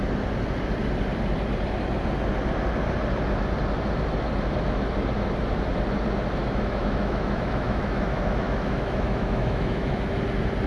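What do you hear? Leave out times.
Diesel multiple unit engines idling at a station platform: a steady, unbroken drone with a low rumble and a constant engine hum.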